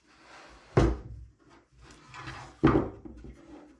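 A laminated particle-board base and a small metal bracket being handled and shifted on a wooden tabletop: two sharp wooden knocks, about a second in and near three seconds, with rubbing and scraping between them.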